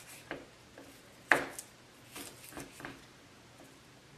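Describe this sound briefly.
Knife chopping an onion on a cutting board.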